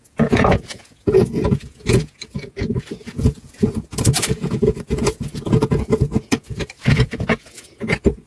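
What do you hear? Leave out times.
Irregular metallic clicks, taps and scraping as a screwdriver and pliers work parts loose on a Bosch car starter motor clamped in a steel vise.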